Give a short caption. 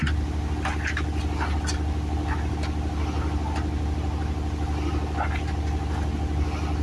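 An engine running steadily, a low even hum, with a few scattered knocks.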